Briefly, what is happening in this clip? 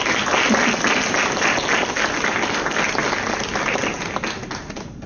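Audience applauding.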